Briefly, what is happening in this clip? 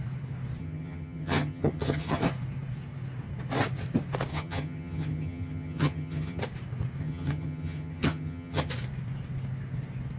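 Scattered kitchen handling noises: a spoon scraping and clicking against containers, and short rustles and scrapes, over a steady low hum.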